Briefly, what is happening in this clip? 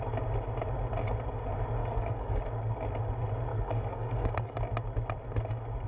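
Bicycle rolling steadily along a concrete sidewalk, heard through a handlebar-mounted GoPro: a continuous low rumble of tyre and handlebar vibration, with scattered small clicks and knocks from bumps and slab joints.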